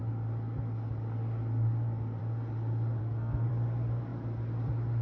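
Sea-Doo GTX jet ski engine running steadily under way across choppy water, a constant low drone.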